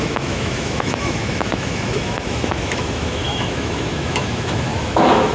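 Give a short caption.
Small, sharp metallic clicks and taps of an Allen-key driver working the screws of a CNC plasma cutter's control panel, irregular and scattered, over a steady background hum.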